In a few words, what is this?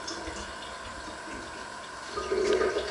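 kitchen tap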